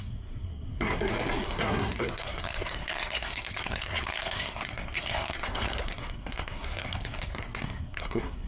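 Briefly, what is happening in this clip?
Clear plastic figure packaging crinkling and crackling as it is handled and opened.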